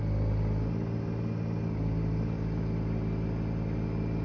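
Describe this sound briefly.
Moffett M4 truck-mounted forklift's diesel engine running as the machine is driven and manoeuvred. The engine speed rises and falls a few times in the first two-thirds.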